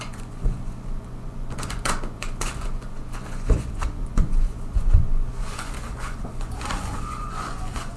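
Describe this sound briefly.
A tarot deck being shuffled by hand: irregular soft slaps and clicks of cards against each other and the table.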